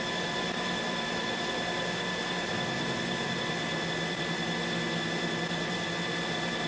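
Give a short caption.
EagleTec EA-TL1530B CNC wood lathe running, with a steady whine from its spindle and drive motors as the cutter turns a wooden pen container.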